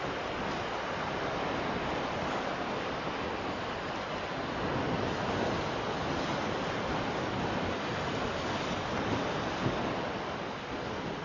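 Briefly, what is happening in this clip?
Steady rushing noise of strong wind and choppy water, with no distinct engine or horn.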